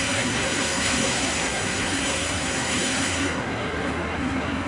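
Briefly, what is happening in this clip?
An Amtrak passenger train's cars rolling past on curved track.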